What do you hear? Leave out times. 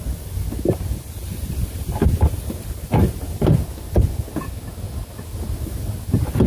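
Hollow plastic knocks and clunks from the parts of an Aerobin plastic compost bin being handled and fitted together at its top rim: a string of separate knocks.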